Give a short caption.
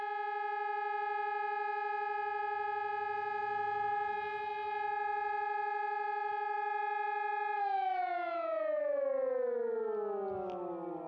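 Fire station alarm siren sounding to call out the volunteer firefighters.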